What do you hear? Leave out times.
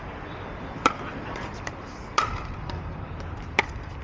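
Pickleball rally.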